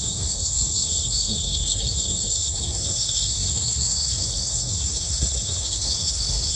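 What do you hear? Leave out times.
Insects chirping outdoors: a steady high-pitched buzz.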